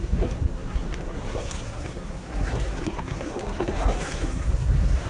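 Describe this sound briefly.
Wind buffeting the microphone over a low rumble, with small splashes and water lapping around a sea kayak's hull.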